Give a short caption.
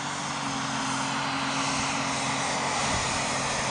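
Triple-turbocharged International super stock pulling tractor's diesel engine running flat out under full load as it drags the weight-transfer sled, with a high steady whine over the engine note.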